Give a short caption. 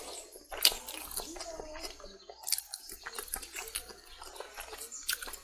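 Close-miked eating: wet chewing and smacking of a mouthful of braised chicken and rice, with many irregular sharp clicks.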